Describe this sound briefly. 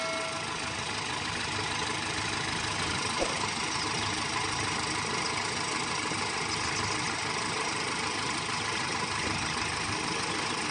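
Recorded engine sound of a toy JCB backhoe loader, a steady idling diesel rumble with a knock.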